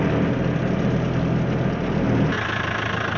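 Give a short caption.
Tractor's diesel engine running steadily, heard from inside the cab.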